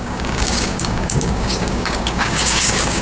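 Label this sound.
plastic packaging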